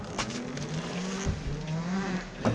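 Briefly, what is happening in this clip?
An engine revving, its pitch rising and falling, with thumps near the microphone from gear being handled at a trailer.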